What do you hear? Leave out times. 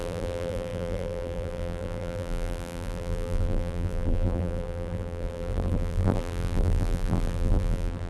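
Wind buffeting the microphone over river water slapping against a pier, with a passenger ferry's engines running as it pulls away.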